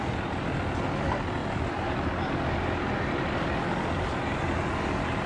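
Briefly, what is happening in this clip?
Two-stroke outboard boat motor running at low speed, growing steadily louder as the boat draws closer.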